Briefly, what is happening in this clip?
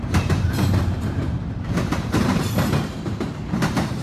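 Double-stack intermodal freight train rolling past, a steady rumble of well cars with frequent irregular clacks as the steel wheels bang across the crossing diamonds.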